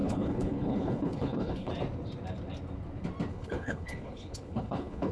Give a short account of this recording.
a metal plate/footbridge moving around in a passage of a moving JR Kansai Airport Rapid Service. various announcements during a stop on one of the stations.